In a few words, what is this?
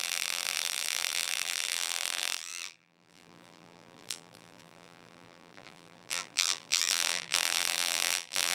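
impact wrench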